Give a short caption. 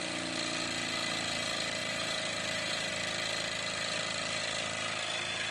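Wilesco D24 model steam engine running steadily, belt-driving a small stepper-motor generator. It makes a fast, even mechanical clatter under a layered whine, and some of the tones drift slowly up and down in pitch as the speed changes.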